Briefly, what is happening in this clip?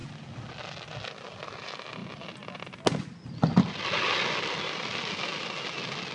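Aerial firework shells bursting: about a dozen sharp bangs, several in quick pairs.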